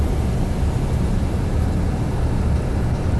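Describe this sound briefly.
Steady deep road and engine rumble inside a moving coach bus at highway speed.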